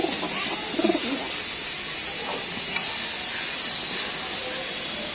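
Pigeon cooing: two short, low coos within the first second and a half, then only faint steady background.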